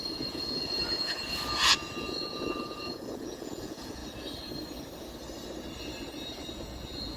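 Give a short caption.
Commuter train rumbling steadily past across the yard, with faint high-pitched wheel squeal over the rumble.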